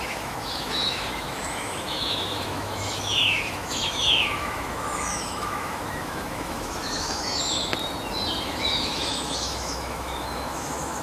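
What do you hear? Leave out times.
Songbirds chirping and calling in short, scattered notes over a steady outdoor background hiss.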